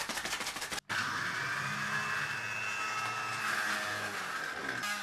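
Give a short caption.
Countertop electric blender grinding digestive biscuits into crumbs.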